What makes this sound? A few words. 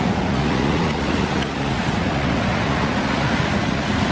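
waterfall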